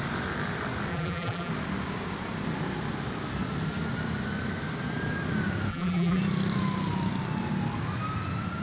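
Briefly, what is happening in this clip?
Street traffic from passing cars and motorcycles.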